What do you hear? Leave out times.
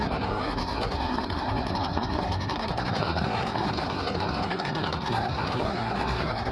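Supercharged nitromethane-burning V8 engines of NHRA Funny Cars idling: a loud, steady rumble with no revving.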